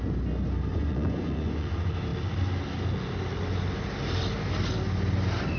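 Bus engine running and tyre and road noise heard from inside the moving bus: a steady low drone.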